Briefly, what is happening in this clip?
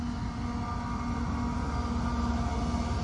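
Eastbound CSX freight train rolling past close by.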